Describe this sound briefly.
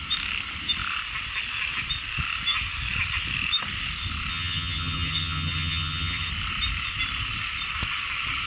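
A chorus of many frogs calling at once, a dense steady mass of overlapping calls, with low rustles and a few knocks close by.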